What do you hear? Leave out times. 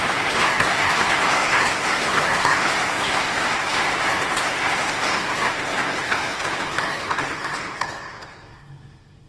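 A congregation applauding.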